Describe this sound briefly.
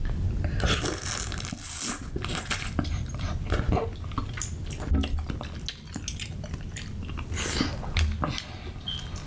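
Metal spoons clinking and scraping against a glass bowl, and fingers picking through food in sauce, with wet eating sounds close to the microphone: a string of short clicks and knocks.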